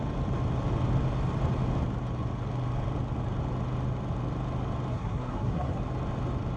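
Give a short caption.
Yamaha Virago XV250's small air-cooled V-twin engine running while riding, over a rush of wind.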